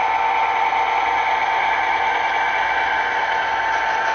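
Sound-equipped HO scale diesel locomotive's recorded engine sound, playing through its small onboard speaker and running steadily with a constant hum.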